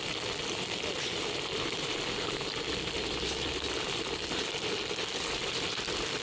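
Spicy marinated webfoot octopus sizzling steadily on a hot griddle as it is stir-fried with chopsticks, with a few sharp clicks along the way.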